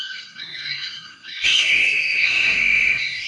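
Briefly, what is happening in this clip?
Bird-of-prey calls.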